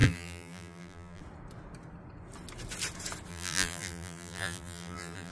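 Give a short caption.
Fingers working the plastic wiring connector off an ABS module: scattered plastic clicks and rustling.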